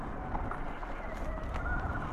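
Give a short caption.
Sur-Ron Light Bee X electric dirt bike on the move: the motor and chain drive whine, rising and falling in pitch as the throttle comes on and off, over a steady rumble of wind and tyre noise.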